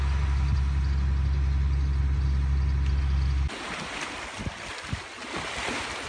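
An engine idles steadily with a deep hum and cuts off abruptly about three and a half seconds in. After that comes a quieter rushing hiss of wind, with scattered soft thumps.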